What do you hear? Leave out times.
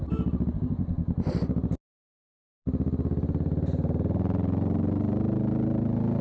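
Kawasaki Z650's parallel-twin engine running steadily at low road speed, heard from the rider's seat.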